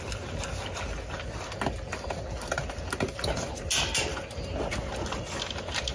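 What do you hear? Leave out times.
A dog eating dry kibble from a bowl: faint, irregular crunches and clicks of kibble and bowl.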